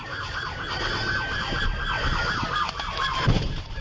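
Police car sirens: a fast up-and-down yelp cycling several times a second, overlapped by a second siren tone that glides slowly downward, over the rumble of the patrol car on the road. A low thump about three and a half seconds in.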